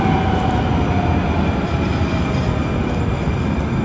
Soundscapes > Urban
outside-walking-metro
Outdoor walking ambience with metro, car, and people background noises.
ambiance, ambient, background, metro, walking